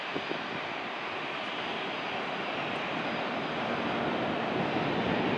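Jet engines of an Airbus A320 airliner rolling along the runway: a steady rush of engine noise that grows slightly louder, with a faint high steady whine.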